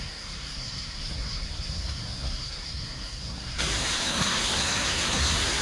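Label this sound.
stream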